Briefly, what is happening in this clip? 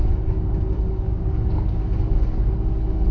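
ADL Enviro400 double-decker bus on the move, heard from on board: a steady engine and drivetrain hum over deep road rumble.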